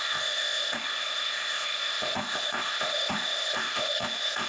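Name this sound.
hydraulic press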